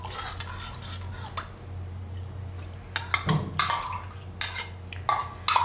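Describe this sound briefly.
A steel spoon stirring and clinking in a bowl of spiced yogurt.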